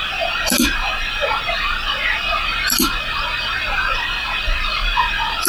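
Computer mouse button clicking over near silence: a quick double click, another double click about two seconds later, and a single click near the end.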